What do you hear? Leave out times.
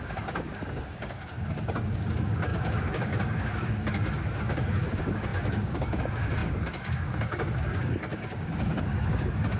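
A 15-inch gauge miniature railway carriage running along the track.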